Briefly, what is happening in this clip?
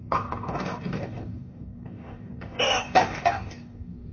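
Dishes and cutlery clinking and clattering while coffee is made, in three separate bursts.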